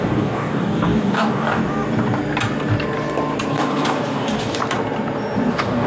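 Irregular light clicks and taps of tweezers and small parts as a 3.5 mm jack socket is worked through a hole in the dispenser's panel: about a dozen sharp clicks, most of them in the middle seconds.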